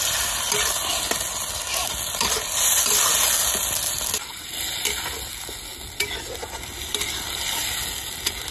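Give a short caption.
Metal spatula scraping and knocking against a black wok as chopped snail meat is stir-fried, over the sizzle of the frying.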